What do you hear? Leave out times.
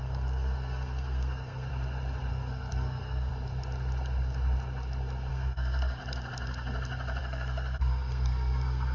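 Underwater sound heard through a camera housing at depth: a steady low rumble with faint steady hums that shift a little now and then, and sparse faint clicks.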